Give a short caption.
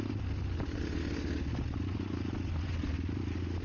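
Supermoto motorcycle under way.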